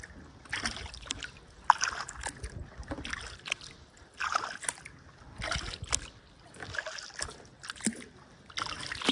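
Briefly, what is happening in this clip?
Kayak being paddled.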